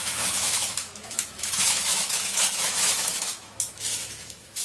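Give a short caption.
Plastic grocery packets crinkling and rustling in irregular bursts as they are handled and packed into a steel storage tin.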